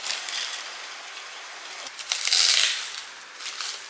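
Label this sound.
plastic wrap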